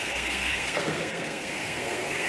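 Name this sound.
dairy equipment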